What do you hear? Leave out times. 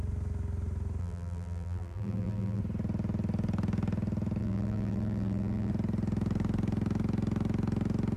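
Royal Enfield Classic 500's single-cylinder engine and exhaust under way, revving up and easing off several times, with stretches of steady running in between.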